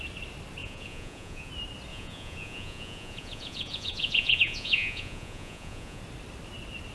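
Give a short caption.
A bird singing a short, fast trilled phrase that swells and ends abruptly.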